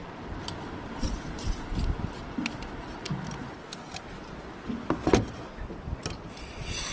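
Irregular small clicks and knocks of cooking gear being handled and set up, then a steady hiss begins near the end.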